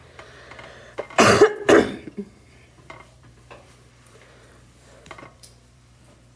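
A person coughing twice in quick succession, about a second in.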